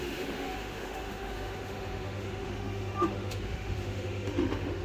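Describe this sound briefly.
Steady machine drone, even and unchanging, with a couple of small knocks over it.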